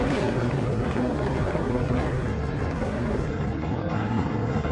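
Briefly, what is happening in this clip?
F-16 fighter's single jet engine running in afterburner during a display pass, a continuous loud jet rumble.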